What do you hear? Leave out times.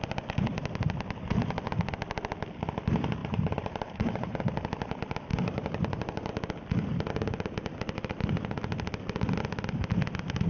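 San Severo-style daytime firework batteria.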